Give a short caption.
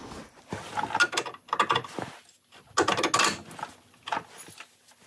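Steel cam bolt and cam plates clinking and scraping as they are handled and fitted into the truck's front-end frame mount. The sound comes in several uneven rattling bursts.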